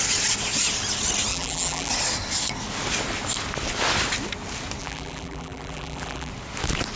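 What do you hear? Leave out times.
Rubbing and scraping from the carbon fishing pole being handled and lifted, with scattered light clicks.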